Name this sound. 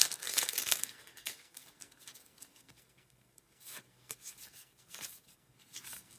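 card pack wrapper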